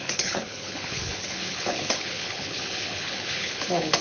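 Food frying in a metal kadai (wok) with a steady sizzle, stirred with a spatula that scrapes and clicks against the pan a few times in the first half-second and twice about two seconds in.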